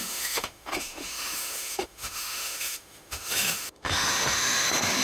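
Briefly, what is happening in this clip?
Ash being scraped and swept off a wood-burning stove's hearth with a poker and a small hand brush, in short strokes with pauses.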